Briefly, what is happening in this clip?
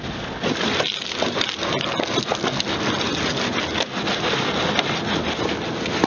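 Water splashing and spattering during a hand car wash, with a soapy wash mitt worked over the wet lower panels.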